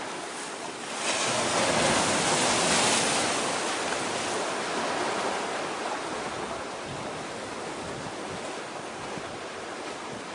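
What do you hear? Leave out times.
Sea surf washing steadily.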